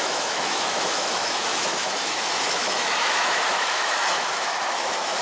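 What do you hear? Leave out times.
Freight train of covered wagons rolling past: a steady loud rumble of wheels on rail with clickety-clack over the rail joints and a faint high squeal from the wheels.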